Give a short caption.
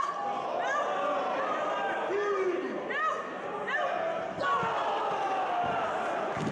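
Shouts and yells from the wrestlers and crowd in a hall.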